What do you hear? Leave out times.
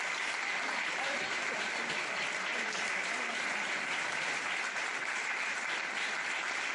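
An audience clapping steadily: sustained applause.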